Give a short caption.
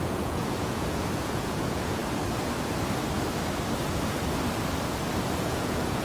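Steady rushing of a river in flood: fast, turbulent, silt-laden water churning in standing waves and pouring over an embankment edge.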